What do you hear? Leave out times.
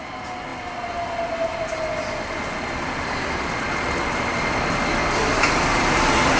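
Running noise of a Nagoya Municipal Subway Tsurumai Line train heard from inside the car: a rail rumble and hiss that grows steadily louder throughout.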